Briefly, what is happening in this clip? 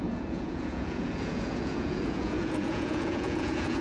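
Diesel locomotive running light past on the station tracks, its engine drone and rail noise growing steadily louder as it approaches and draws level.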